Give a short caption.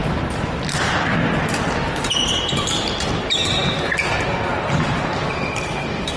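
Badminton rackets striking the shuttlecock in quick rallies, sharp clicks echoing in a large indoor sports hall.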